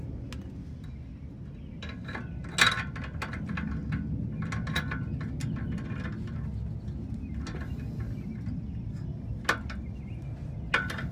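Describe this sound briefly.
Ratchet clicking and metal tools clinking as a new downstream O2 sensor is run into the exhaust pipe with a deep socket, over a steady low background rumble.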